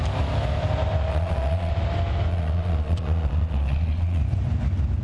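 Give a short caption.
Two drag-racing cars, one of them a Ford Mustang, running hard down the strip.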